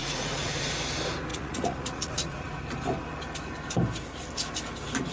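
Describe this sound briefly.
Kitchen knives peeling and slicing raw potatoes by hand, with rubbing blade-on-potato sounds.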